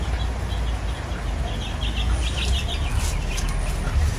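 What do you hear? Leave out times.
Outdoor yard ambience.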